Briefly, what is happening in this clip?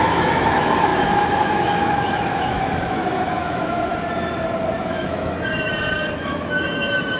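A JR East Takasaki Line electric commuter train pulling into the platform and braking to a stop: rumbling wheels on rail under a whine from the traction motors that falls steadily in pitch as the train slows.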